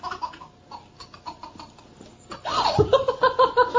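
Baby laughing: a short laugh near the start, then a loud belly laugh in quick, even bursts of about five or six a second through the last second or so.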